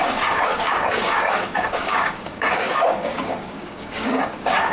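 Steel ladle stirring and scraping thick, spiced tomato masala paste in a metal pan, in runs of quick scraping strokes with a short lull a little past halfway.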